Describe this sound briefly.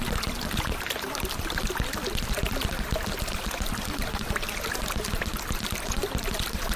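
Steady water ambience, a continuous pouring or trickling wash with a dense patter of small clicks and pops, unchanging throughout.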